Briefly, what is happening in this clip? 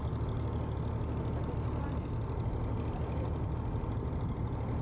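Forklift engine running steadily with a loud low rumble, heard from on board the machine.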